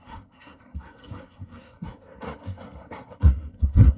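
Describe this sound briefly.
Golden retriever panting rapidly with its tongue out, in quick short breaths.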